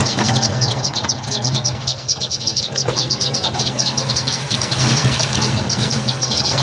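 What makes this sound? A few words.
chirping animal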